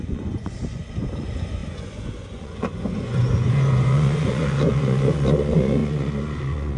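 VW Amarok pickup's diesel engine working under load as it climbs a deep rutted gully, with scattered knocks and rattles at first and a louder, steady engine note from about three seconds in.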